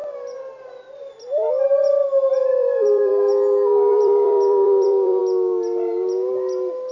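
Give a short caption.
Several wolves howling in chorus: long, overlapping howls held on steady pitches that slide down at their ends.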